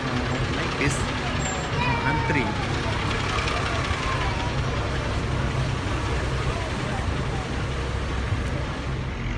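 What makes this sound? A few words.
bus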